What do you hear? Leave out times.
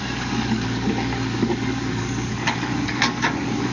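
CAT 312C excavator's diesel engine running steadily.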